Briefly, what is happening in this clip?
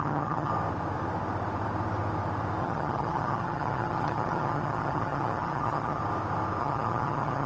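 Steady drone of a drilling rig's machinery as the pipehandler works.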